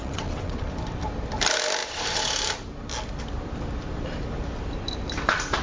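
Power ratchet running steadily as it backs out the bolts of a brake vacuum pump on a 2.4 Multiair engine, with a louder burst of hissing noise about one and a half seconds in that lasts about a second.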